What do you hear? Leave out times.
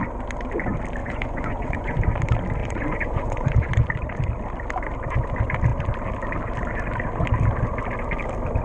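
Muffled water noise picked up by a camera underwater, with scattered low thumps and small clicks.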